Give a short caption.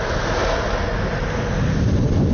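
Loaded Icarus longboard's urethane wheels rolling over asphalt in a steady roar, mixed with wind buffeting the microphone as the board moves.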